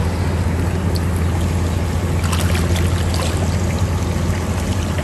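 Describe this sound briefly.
Water splashing and gurgling as a crowd of fish churns the lake surface, with a steady low hum underneath.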